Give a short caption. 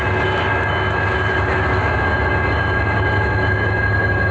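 Train wheels squealing against the rails as a train passes. Several steady, shrill squeal tones come and go and shift in pitch over a constant low rumble.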